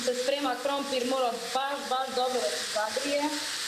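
Butter sizzling as it melts in a hot frying pan while a metal spoon pushes it around, with a voice talking over it.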